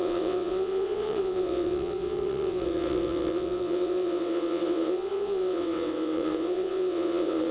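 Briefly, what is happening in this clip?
FPV model aircraft's motor and propeller buzzing steadily, the pitch swelling and dipping a little several times as the throttle changes.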